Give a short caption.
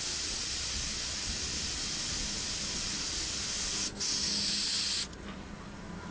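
Airbrush spraying paint with a hiss of air that starts and stops as the trigger is worked.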